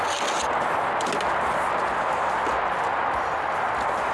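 A cardboard box being handled and opened: a brief scrape about half a second in and a couple of sharp clicks just under one and a half seconds in, over a steady background hiss.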